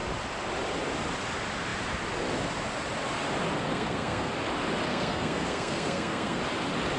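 Whitewater rapids on the Ganges rushing and crashing around an inflatable raft, loud and continuous.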